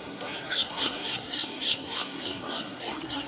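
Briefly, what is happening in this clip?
Rose-ringed parakeets calling.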